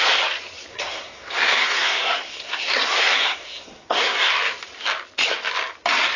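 Roasted chickpeas being stirred and scooped in a plastic basin, by hand and with a metal spoon. The grains make a loud, dry, rattling rustle that comes in repeated surges, with a few sharp clicks.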